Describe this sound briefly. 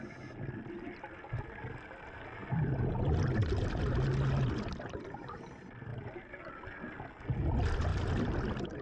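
Scuba diver breathing through a regulator underwater.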